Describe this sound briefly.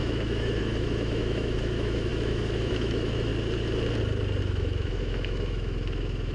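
Honda scooter's small engine running as it is ridden.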